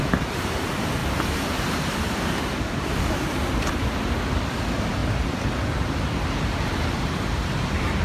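Steady rushing of a waterfall, with a few faint clicks.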